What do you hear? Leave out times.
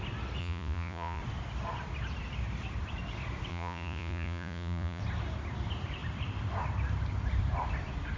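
Wind buffeting the microphone in a low, uneven rumble. Birds call and chirp in short, scattered notes in the background.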